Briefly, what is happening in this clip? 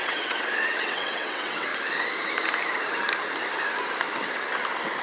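Electric motor of a small toy-grade RC off-road buggy whining as it drives over brick pavement, its pitch rising and falling with the throttle, with scattered light clicks.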